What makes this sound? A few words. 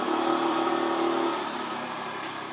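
engine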